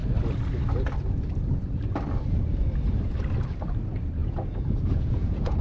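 Wind buffeting the microphone, a steady low rumble, with a few faint short clicks and knocks over it.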